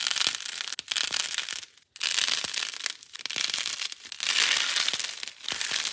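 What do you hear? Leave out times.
Gold-painted soft clay squeezed and crushed by hand.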